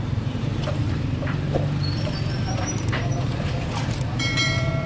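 Knife and cleaver strikes knocking on a chicken butcher's cutting block, over a steady low mechanical drone. A short pitched ringing tone comes in near the end.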